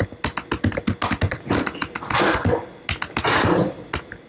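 Typing on a computer keyboard: quick, uneven runs of keystrokes.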